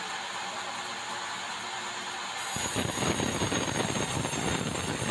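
Large band sawmill running steadily with red meranti timber on its carriage. About halfway through, a louder, rougher noise joins and keeps going as the timber is worked.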